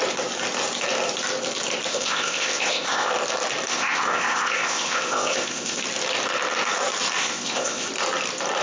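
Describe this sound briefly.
Petrol gushing and splashing into a plastic tub as it is pumped out of a vehicle fuel tank, over the steady whirr of a battery-powered pump.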